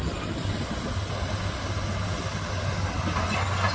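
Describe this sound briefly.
Heavy diesel earthmoving machinery running steadily, with a low engine hum and metallic clatter.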